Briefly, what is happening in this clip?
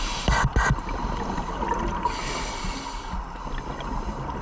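Scuba regulator breathing underwater.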